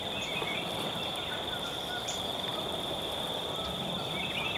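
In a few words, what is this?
turkey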